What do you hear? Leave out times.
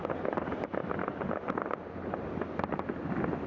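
Aerial fireworks display: a dense, continuous barrage of shell bursts and crackling, with many sharp cracks coming in quick succession.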